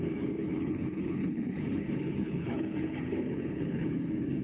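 Mini sound system's loudspeakers playing a loud, steady, bass-heavy noise signal with little treble, as used for an SPL (sound pressure level) test.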